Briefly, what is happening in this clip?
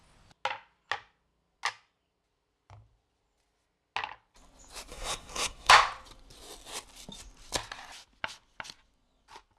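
Knife chopping on a cutting board: short runs of sharp cuts with pauses between them.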